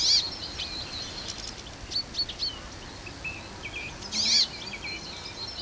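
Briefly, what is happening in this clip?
Small songbirds calling and singing: many short high chirps.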